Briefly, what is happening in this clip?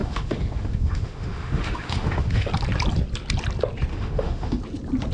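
Water sloshing and splashing at the surface right at the microphone, with a steady rumble and many small splashes as a snorkeler moves in the water.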